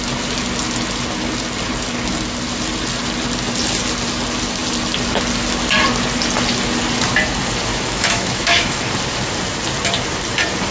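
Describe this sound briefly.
Hotteok frying in a deep tray of oil, a steady sizzle.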